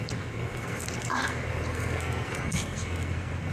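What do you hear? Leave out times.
Plastic candy wrappers crinkling and rustling as gummy candies are unwrapped by hand, in scattered irregular clicks and crackles over a steady low hum.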